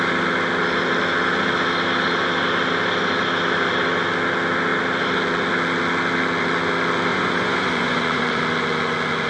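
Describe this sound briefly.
Rotax 582 two-cylinder two-stroke engine of a Buckeye powered parachute running steadily.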